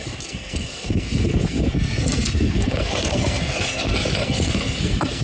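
A steady low rumble, with a few light clicks and clinks of small metal bolts and washers being handled, mostly in the middle of the stretch.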